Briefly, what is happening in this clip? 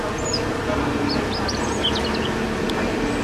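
European robin singing: short, high, quickly varying warbled phrases with pauses between them. A steady low hum runs underneath.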